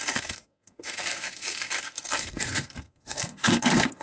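Plastic food packaging crinkling and rustling as a pastry dough package is pushed down into a packed top-loading fridge, with a few sharp knocks near the end as containers inside are shifted.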